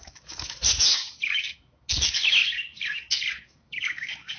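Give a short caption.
A group of pet budgerigars chirping and singing in a rapid, continuous, high-pitched chatter.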